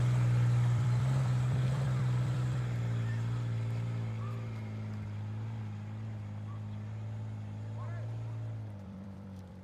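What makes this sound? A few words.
4x4 engine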